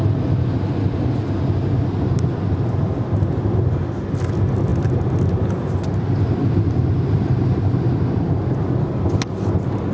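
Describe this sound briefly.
Steady in-cabin drone of a 2011 Hyundai Elantra cruising at about 80 mph on the highway: low engine and tyre noise mixed with wind rush, with a few faint ticks.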